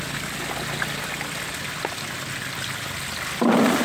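Water trickling and sloshing as a hand works in a plastic bucket of water set in shallow muddy water, with two small knocks and a short, loud splash about three and a half seconds in.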